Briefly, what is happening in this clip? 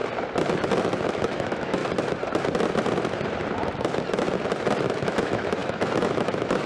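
Ground-level fireworks firing in a dense, unbroken run of rapid bangs.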